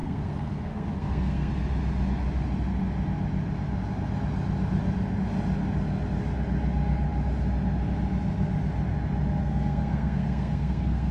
Soundscapes > Urban
Dunkerque remorqueur DigueDuBraek
A tugboat and its powerful engine is passing along the famous "Digue du Braek" in Dunkerque's industrial port, and the following wake making waves. Industries in the background. Un bateau remorqueur au traverse la célèbre Digue du Braek dans le port industriel de Dunkerque, suivi des vagues provoquées par son sillage. Ambiance industrielle environnante. Sennheiser MKH30&MKH50, decoded MS stereo